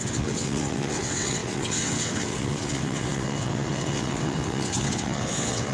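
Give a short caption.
Steady rumble and crunching noise of a bicycle rolling over a rough concrete street, with wind on the microphone, and a fire engine running just ahead.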